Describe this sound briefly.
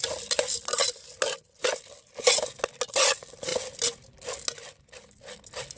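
A metal ladle stirs and scrapes sliced bamboo shoots and salt in a stainless steel pot, with irregular clinks of ladle on pot.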